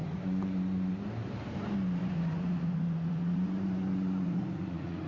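Lamborghini Aventador's V12 engine running steadily at raised revs, its pitch shifting slightly up and back down a couple of times.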